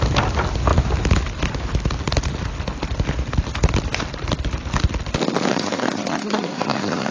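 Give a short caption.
Mountain bike rolling fast over a rough dirt and gravel trail: tyre noise and the rattle of the bike and its mounted camera, full of sharp clicks and knocks.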